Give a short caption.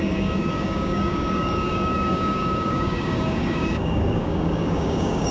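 Loud, steady jet aircraft noise.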